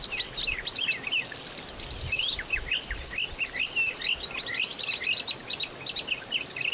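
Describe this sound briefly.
Several birds singing and calling: quick chirps, whistles and fast trills overlapping.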